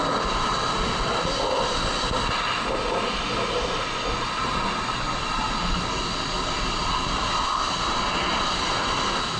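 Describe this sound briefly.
Pressure washer spraying a steady jet of water onto the truck's bare steel inner bed panel and wheelhouse, hissing as it rinses off mud and dirt.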